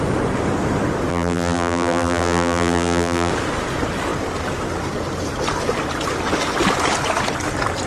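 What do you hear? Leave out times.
Ocean surf: waves washing in.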